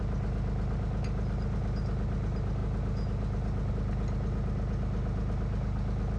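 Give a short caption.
Allis-Chalmers 5050 tractor's three-cylinder diesel engine idling steadily.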